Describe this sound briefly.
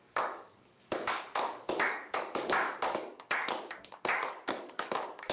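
A few people clapping their hands.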